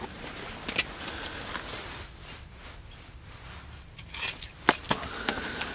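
Handling noises from someone moving on the ice: rustling of winter clothing, with a few sharp clicks and knocks, one about a second in and a cluster of them near the end.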